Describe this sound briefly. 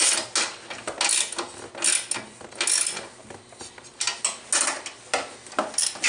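Hand socket ratchet clicking in quick runs of clicks as it is swung back and forth, tightening 10 mm bolts on a radiator guard.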